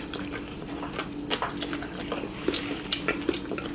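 People chewing seafood: scattered small wet mouth clicks and light taps, with a faint steady hum underneath.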